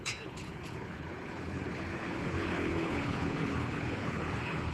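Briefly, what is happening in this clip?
Road traffic noise swelling as a vehicle passes close by and staying loud.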